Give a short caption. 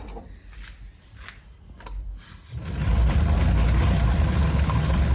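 Homemade 3D-printed kayak winch paying out.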